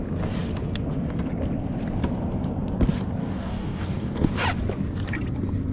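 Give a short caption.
A boat motor running steadily with a low, even hum.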